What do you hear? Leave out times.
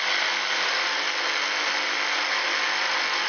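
A loud electric motor running steadily with a strong hiss over a low hum.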